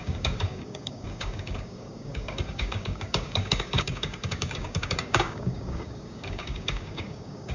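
Typing on a computer keyboard: a steady run of irregular key clicks, with one sharper keystroke about five and a half seconds in.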